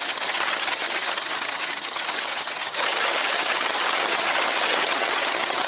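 Steady heavy rain falling on a tent, heard from inside the tent; it grows louder about two and a half seconds in and fades away near the end.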